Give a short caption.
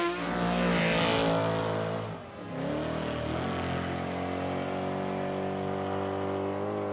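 Street race cars launching hard from a standing start, engines revving high and shifting up through the gears as they pull away.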